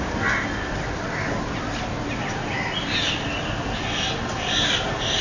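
Common myna giving a string of short, harsh calls. The first few are spaced out, and they come louder and closer together over the second half.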